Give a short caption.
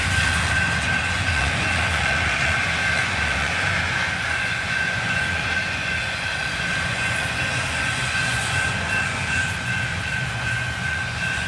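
Intermodal freight train passing over a grade crossing, heard from inside a car.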